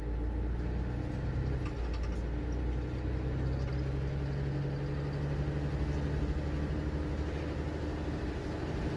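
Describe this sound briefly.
Mercedes-Benz Citaro O530 bus's diesel engine running steadily under way, a continuous loud drone heard on board.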